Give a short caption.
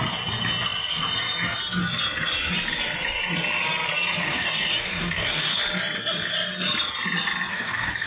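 Motorised plastic toy train running along plastic track: a steady whirr of its motor and gears with a continuous run of small clicks.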